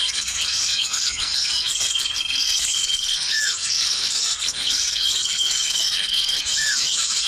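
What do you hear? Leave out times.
Bird-lure recording of many small songbirds chattering and calling at once in a dense, busy mix.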